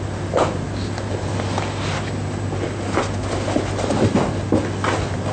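Soft, scattered footsteps and light knocks over a steady low hum, with one sharp knock about half a second in.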